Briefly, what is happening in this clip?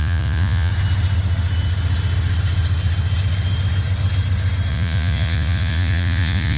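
Diesel locomotive of the Amtrak Pennsylvanian running with a deep, even throb, growing steadily louder as it pulls away.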